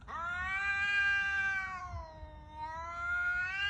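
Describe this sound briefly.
Cat caterwauling.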